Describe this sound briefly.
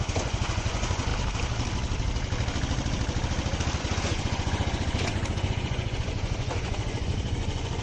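Motorcycle engine running steadily on the move, with a heavy, unbroken low rumble.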